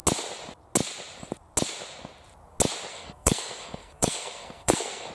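Suppressed 6.5 Creedmoor rifle shots from an Accuracy International AT-X: eight sharp cracks under a second apart, each with a short echoing tail.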